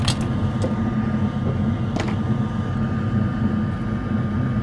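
Steady low machine hum with a faint high whine, broken twice by a faint click, once just after the start and again about two seconds in.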